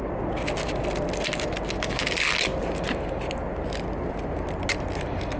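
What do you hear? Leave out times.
Onions being peeled and trimmed by hand with a kitchen knife.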